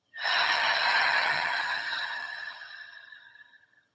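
One long, deep exhale, a breathy sigh of a three-part yogic breath. It starts suddenly and fades out over about three seconds.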